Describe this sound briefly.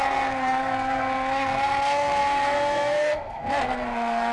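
Peripheral-ported rotary engine of a rally car at full throttle, heard onboard, its pitch dropping and climbing again at each of several gear changes.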